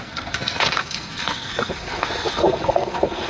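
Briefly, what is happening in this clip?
Wind buffeting the microphone aboard a small fishing boat at sea, with several sharp knocks and clatters on the boat.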